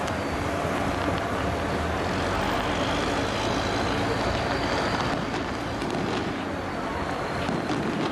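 Fishing boat's engine running steadily as the boat moves through the harbour, a low drone. From about two-thirds of the way in, faint firecracker pops join it.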